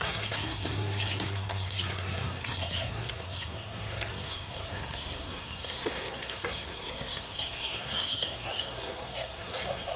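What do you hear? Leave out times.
Small birds chirping and singing in short spells, over irregular footsteps on a dirt and gravel track and a steady low hum.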